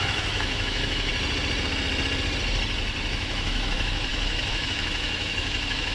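Motorcycle engine idling steadily, heard from the rider's seat, with another motorcycle going past close by right at the start.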